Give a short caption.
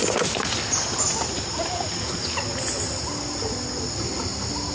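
Steady high-pitched insect chorus droning without a break.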